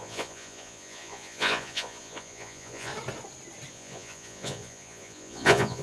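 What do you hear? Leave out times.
Farm chickens calling.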